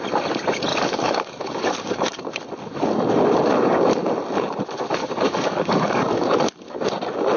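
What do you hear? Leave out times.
Sledge sliding down a slope of thin snow over grass.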